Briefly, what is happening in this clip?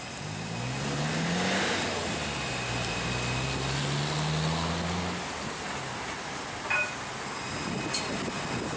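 Alstom Citadis C1-class tram pulling in: first its electric traction motors whine up and down in pitch.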